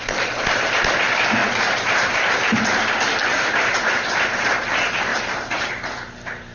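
Audience applauding: a few separate claps, then a full round of applause that dies away about six and a half seconds in.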